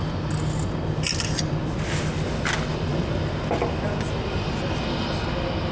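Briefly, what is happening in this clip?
Steady engine rumble of an Airbus A320 airliner taxiing at low power.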